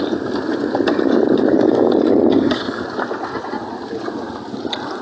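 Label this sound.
water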